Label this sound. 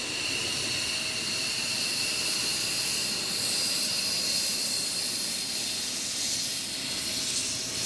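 jet engine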